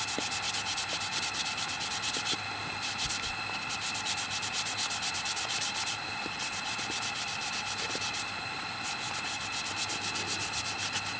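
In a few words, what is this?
sandpaper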